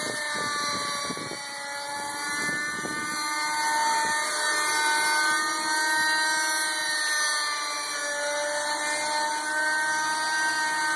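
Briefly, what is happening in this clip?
O.S. .37 two-stroke glow (nitro) engine of a JR Venture 30 radio-controlled helicopter running at flying speed, a high whine.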